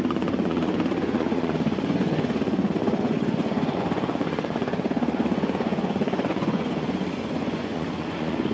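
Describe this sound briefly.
UH-60 Black Hawk helicopter hovering low, its rotor beating steadily over the engine noise.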